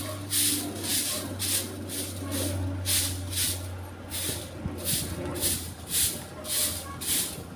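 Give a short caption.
Stiff stick broom (walis tingting) sweeping hedge clippings on concrete.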